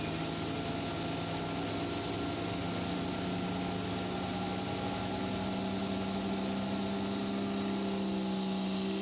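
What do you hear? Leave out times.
Cummins inline-six diesel in a Dodge Ram pickup pulling a sled at full throttle, held at high revs with a high whistle over the engine note.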